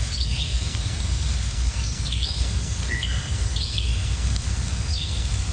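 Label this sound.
turkey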